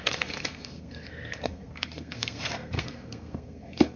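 Soft crinkling and rustling of a wrapper or bag while cream cheese is cut with a knife, with scattered light clicks and taps and one louder tap about three and a half seconds in.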